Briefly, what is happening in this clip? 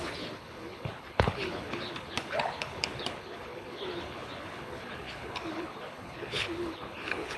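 Domestic pigeons cooing in short low calls, with faint higher chirps and a few sharp clicks.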